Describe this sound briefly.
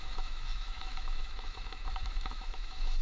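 Mountain bike rolling fast down a rough dirt trail, heard through a chest-mounted action camera: wind buffets the microphone and the tyres and frame rattle over the bumps.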